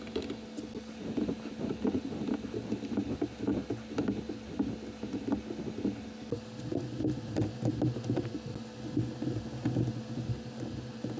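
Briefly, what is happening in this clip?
Plastic building bricks being handled and pressed together: frequent small clicks, taps and snaps of pieces, irregular and sometimes in quick runs, over a faint steady hum.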